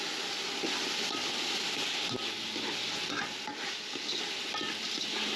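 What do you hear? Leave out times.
Diced carrots and a sofrito of onion, celery, garlic and chili sizzling in an aluminium pot.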